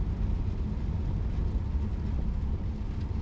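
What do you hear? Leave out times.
Steady low rumble inside a lorry cab as the truck drives slowly at about 50 km/h: diesel engine and tyre noise, with no change in pitch.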